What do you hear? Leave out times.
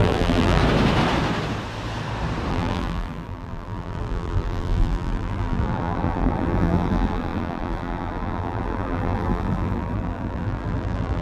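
Road traffic: a vehicle's engine drones low early on.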